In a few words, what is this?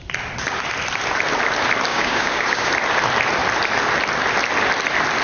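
applause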